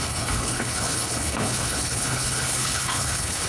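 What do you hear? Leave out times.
A few faint scattered clicks and ticks over a low steady hum.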